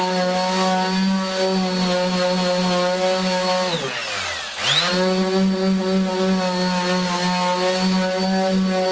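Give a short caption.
Small electric detail sander running with a steady motor whine while sanding old finish off a veneered wooden cabinet top.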